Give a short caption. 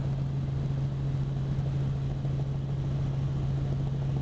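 Helicopter engine and rotor noise heard from inside the cabin in flight: a steady, unchanging drone with one strong low hum under a wash of noise.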